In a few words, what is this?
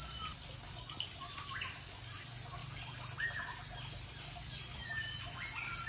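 insects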